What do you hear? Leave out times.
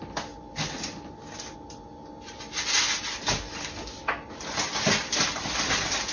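Rummaging through packages on a kitchen pantry shelf: a few light knocks.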